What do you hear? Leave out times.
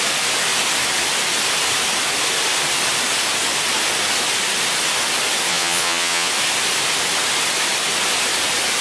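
Steady rush of a waterfall pouring into a pool, with a few short distant shouts from swimmers.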